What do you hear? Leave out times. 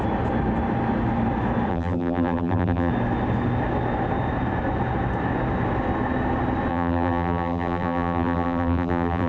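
JR East 209 series electric train running at speed, heard from inside a car: wheel-on-rail rumble with the hum and whine of the MT68 traction motors.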